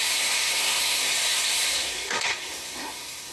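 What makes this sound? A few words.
metal knocks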